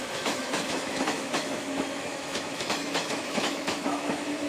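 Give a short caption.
JR 381 series limited express electric train pulling out and gathering speed past the listener: wheels clack over rail joints, and a motor hum rises slowly in pitch.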